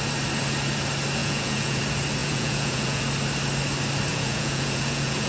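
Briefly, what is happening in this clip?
Steady low mechanical hum of running workshop machinery.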